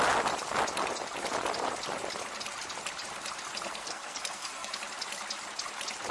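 Small vintage stationary engine running steadily and belt-driving a centrifugal blower that blows into a canvas sock. An even rushing of air sits over a quick, regular beat from the engine, swelling louder about half a second in and again near the end.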